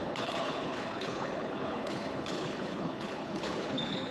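Badminton rally: rackets striking the shuttlecock with several sharp hits at uneven intervals, roughly every half second to a second, echoing in a large sports hall, with a shoe squeaking briefly on the wooden court near the end.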